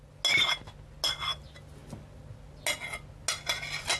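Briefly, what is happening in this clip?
Metal spoon scraping and clinking against white china bowls and plates as minced meat is scooped out, in irregular sharp clinks and short scrapes.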